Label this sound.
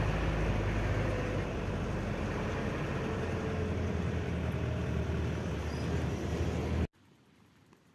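van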